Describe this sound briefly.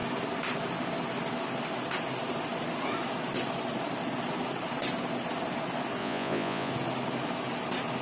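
Warm sugar candy (javvu mittai) being pulled and stretched by hand.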